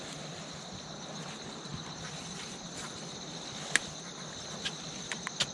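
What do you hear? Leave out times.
Insects chirring steadily with a high, even tone, while a hand-held digging tool knocks into soil at a ground bee nest.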